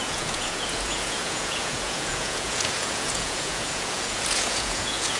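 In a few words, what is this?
bush ambience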